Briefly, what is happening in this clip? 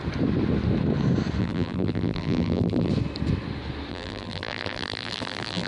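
Close rustling and crunching of plastic sheeting and debris underfoot or in hand, coming in irregular crackly stretches.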